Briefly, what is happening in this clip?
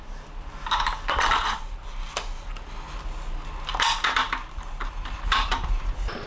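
Metal tools and parts clinking and clanking in separate knocks while a mini bike is bolted together, over a low hum.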